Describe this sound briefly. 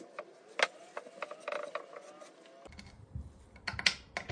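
Small clicks and taps from gloved hands working on a wooden drawer: scattered and quiet while a cloth is wiped over the top.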